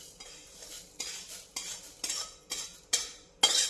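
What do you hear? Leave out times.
Metal spoon scraping and clinking against a steel bowl and a stainless-steel mixer-grinder jar as roasted whole spices are scooped in, the seeds rattling into the jar.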